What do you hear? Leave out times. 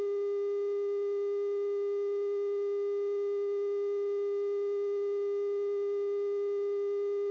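Television station's 420 Hz test tone, sent with color bars while the station is off the air after sign-off: one steady, unbroken pitch with faint higher overtones.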